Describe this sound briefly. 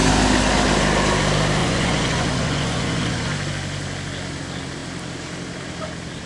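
Pickup truck driving past on a dirt road.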